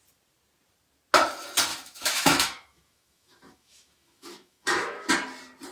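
Round metal puja plates being set down and clattering against one another. There are two clusters of clanks with a short metallic ring, the first about one and a half seconds in and the second near the end.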